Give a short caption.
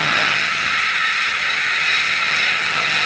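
F-35A Lightning II jet engine running at taxi power, a steady high whine over a low rumble.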